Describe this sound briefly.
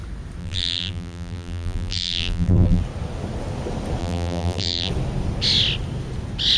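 Birds calling.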